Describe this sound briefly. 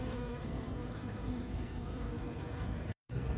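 A swarm of honeybees buzzing in a dense, steady hum as it clusters on and moves into a wooden hive box.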